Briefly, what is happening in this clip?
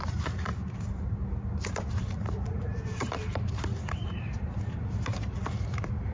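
Tarot cards being handled and fanned through in the hands, with irregular sharp clicks as card edges tap and slide past one another, over a low steady background rumble.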